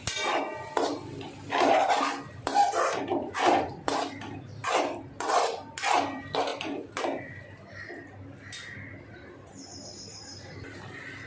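Steel spoon scraping and clanking against a steel kadhai as grated carrots in milk are stirred for gajar halwa, about two strokes a second. The stirring stops about seven seconds in, leaving a quieter steady background.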